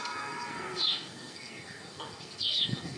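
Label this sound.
cow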